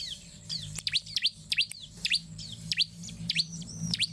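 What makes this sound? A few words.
prinia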